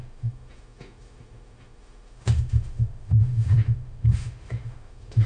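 Handling noise of hands and trading cards on a desk: a run of dull low thumps with a few light clicks, thickest around the middle.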